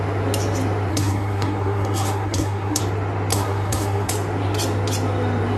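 Metal cutlery clinking lightly and irregularly as chopped parsley is scraped and tapped off a fork into a bowl of sauce, ending with a quick run of louder taps. A steady low hum runs underneath.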